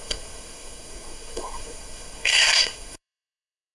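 Nokia 6234 mobile phone taking a photo: a few faint clicks and a brief beep, then the camera's shutter sound from the phone's speaker as a short burst about two seconds in. The sound cuts off abruptly soon after.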